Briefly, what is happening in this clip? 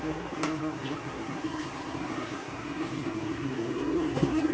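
A steady machine hum at one even pitch, with a few faint clicks.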